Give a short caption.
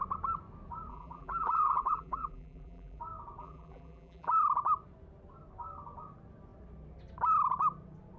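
Zebra dove cooing.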